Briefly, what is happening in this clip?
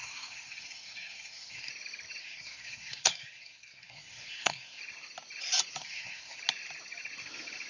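Steady pulsing chorus of insects in the trees, with faint bird calls.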